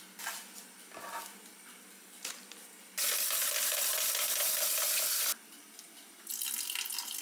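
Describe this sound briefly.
Shredded cabbage in a plastic salad spinner: light handling clicks.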